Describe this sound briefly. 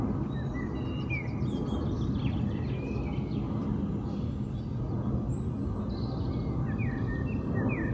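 Airplane passing overhead, a loud steady low rumble with a drone of several low tones that swells at times. Small birds chirp and call over it throughout.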